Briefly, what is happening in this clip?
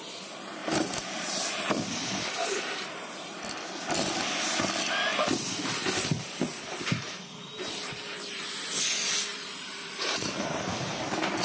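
Vacuum cleaner sucking through a metal hose, pulling up small buttons, beads, sequins and paper scraps that crunch and click irregularly as they rattle up the metal tube.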